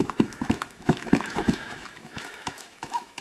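Sticky slime glue being stirred with a stick in a plastic tub: irregular wet clicks and squelches, several a second, thinning out in the second half. The glue has just had activator added and is starting to turn into slime but is still very sticky.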